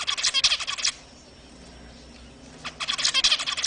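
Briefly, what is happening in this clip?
A group of caged zebra finches calling in bursts of rapid, high chatter, with brief gaps between bursts.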